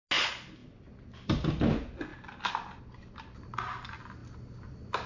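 Handling noise on a workbench: after half a second of silence, a sharp knock, a cluster of heavier knocks about one and a half seconds in, then scattered light clicks and taps. These come from a cordless jigsaw and a plastic electrical box being handled against a small wooden mounting plate, with the box pressed into the plate's cut-out.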